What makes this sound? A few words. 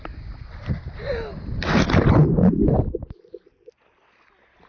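water splash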